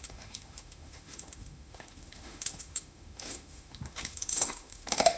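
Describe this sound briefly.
A dog gnawing a raw marrow bone.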